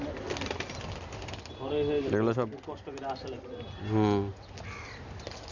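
Teddy pigeons cooing low and steadily in wire cages, with two louder pitched voice calls about one and a half and three and a half seconds in.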